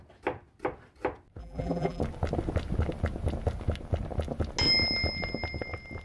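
Four evenly spaced sharp clicks, then a fast run of tapping and knocking. About four and a half seconds in, a single bright bell ding sounds and rings on.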